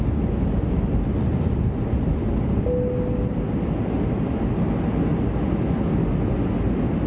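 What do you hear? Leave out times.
Cabin noise in an Airbus A320 descending on approach: the steady rush of airflow and drone of the engines, heavy in the low end.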